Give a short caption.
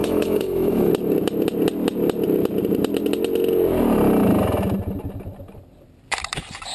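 Honda CR500 two-stroke single-cylinder dirt-bike engine under way, its pitch rising and falling as the throttle is worked.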